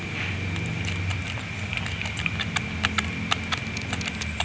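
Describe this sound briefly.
Baby monkey suckling milk from a bottle teat.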